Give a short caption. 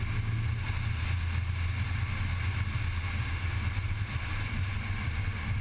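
Car cruising at steady speed: a constant low engine drone with tyre and road noise, swelling slightly a couple of times, in a road tunnel.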